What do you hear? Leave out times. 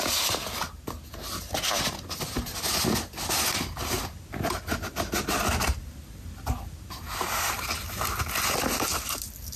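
Cardboard packaging handled by hand: a box slid out of its sleeve and opened, with irregular scraping and rustling of cardboard.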